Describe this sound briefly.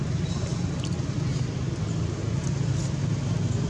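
A steady low engine rumble running without a break.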